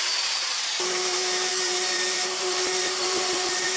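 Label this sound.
angle grinder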